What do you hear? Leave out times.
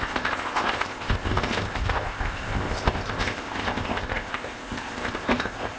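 Mountain bike riding down a dirt trail: tyres rolling over dirt and stones.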